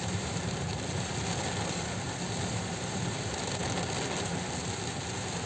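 Heard from inside a car's cabin while driving slowly through heavy rain: a steady mix of rain on the roof and windshield with engine and tyre noise on the wet road.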